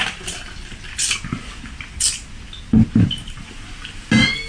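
Wine being spat into an ice bucket used as a spittoon: a few short wet spurts about a second apart. Near the end comes a louder burst with a brief ring as the rest of the wine is tipped out of the glass into the bucket.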